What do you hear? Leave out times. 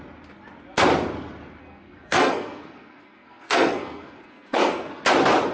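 Handgun shots on an indoor range.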